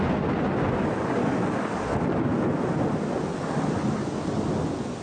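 Thunder rumbling over heavy rain in a storm, loud at first and slowly fading.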